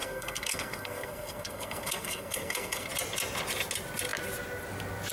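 Irregular light metallic clicks and taps as the factory diesel fuel filter housing is fitted over its mounting studs on a bracket by hand.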